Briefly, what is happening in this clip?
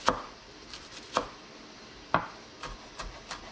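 Knife mincing a shallot on a wooden cutting board.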